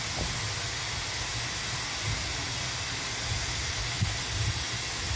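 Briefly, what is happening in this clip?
Steam locomotive standing at the platform, hissing steam steadily, with a few short knocks now and then.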